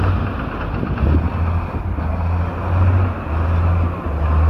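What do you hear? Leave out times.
Diesel engines of Trago 25.5-ton dump trucks running while they tip their raised beds to unload rock and dirt, a low rumble that swells and drops off.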